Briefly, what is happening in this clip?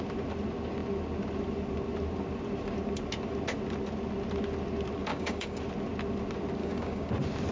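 Small hail and rain falling, with scattered sharp ticks of hailstones striking hard surfaces over a steady low hum.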